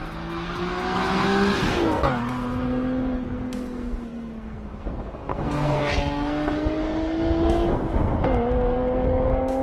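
Nissan 370Z's 3.7-litre V6 through a Cende aftermarket exhaust, driven hard. The engine note climbs, then drops sharply three times, about two, six and eight and a half seconds in, and climbs again after each drop.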